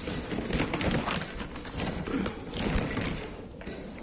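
Newspaper pages being handled and turned: soft paper rustles with scattered light clicks.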